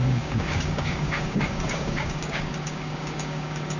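Dogs whimpering and panting, with a short low whine right at the start, over a steady low hum.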